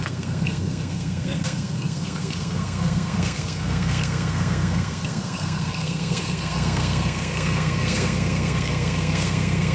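Kubota M8540 tractor's four-cylinder turbo diesel engine running steadily with a low, even hum, and a few light sharp clicks over it.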